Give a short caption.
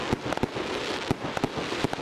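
Iskra Witaj! 100-shot, 30 mm compound firework cake firing: a rapid, continuous stream of launch bangs and crackling bursts.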